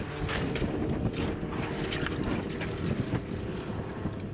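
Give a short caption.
Race car engines running past a corner, with wind buffeting the microphone.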